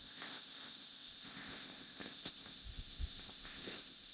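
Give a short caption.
Steady high-pitched insect chorus, with a few faint rustles and knocks.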